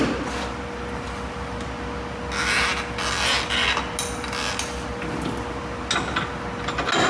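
Metal tools being handled against a bus's front wheel hub during kingpin removal: a knock, a stretch of rubbing and scraping, and scattered clicks, with one loud sharp metal clank near the end.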